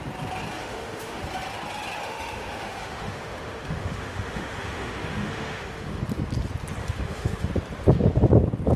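Steady rumble of a passing truck. From about six seconds in, wind buffets the microphone in loud, irregular gusts, strongest near the end.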